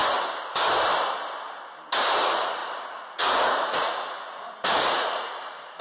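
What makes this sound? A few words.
pistol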